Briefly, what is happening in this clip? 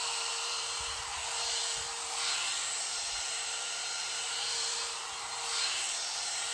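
One-step hot air brush hair dryer blowing, a steady rush of air over a steady motor whine. The rush dips and swells as the bristle brush head is worked through hair.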